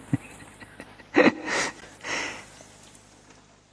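A man's breathy exhales and sniffs close to the microphone, the tail of a laugh: two or three short puffs of breath in the middle, fading away. Two soft low thumps come right at the start.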